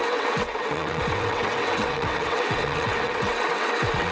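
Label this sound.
coffee grinder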